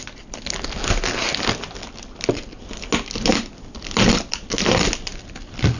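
Orange plastic mailer bag crinkling and rustling as it is handled, with irregular sharper crackles, the loudest a little past the middle.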